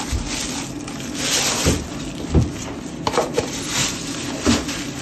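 Painting supplies being handled on a work table: a few light clicks and knocks over faint rustling.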